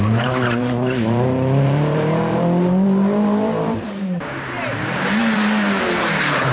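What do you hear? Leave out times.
Rally cars driven hard through a tight tarmac hairpin, one after another: engines rev up and drop back repeatedly through the gear changes and braking, with tyre squeal and skidding.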